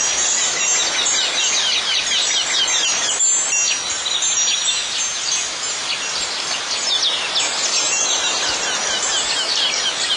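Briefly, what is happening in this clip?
Wind chimes tinkling steadily.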